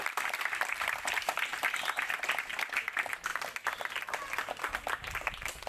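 Applause from a seated crowd of women and children, many hands clapping in a dense, irregular patter.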